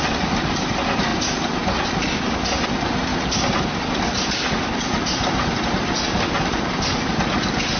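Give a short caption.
Several old single-cylinder stationary gas engines running together, with irregular sharp exhaust pops and clicks over steady mechanical noise.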